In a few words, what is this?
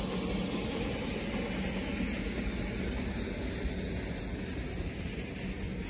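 steam locomotive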